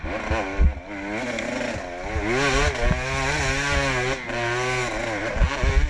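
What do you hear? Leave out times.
Off-road dirt bike engine revving up and down under the rider.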